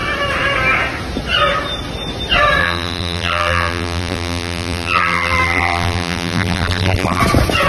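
Beagles baying faintly on a rabbit's track: about six drawn-out calls, each under a second. Near the end, a gust of wind rumbles on the microphone.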